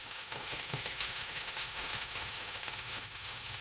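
Corned beef hash sizzling steadily with fine crackles as it fries on high heat in a nonstick skillet, a plastic spoon pressing and stirring it.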